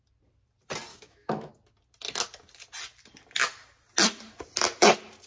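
Protective plastic film being peeled off a white sublimation blank for a tin cover: a series of short, irregular rips and crinkles starting about half a second in, loudest near the end.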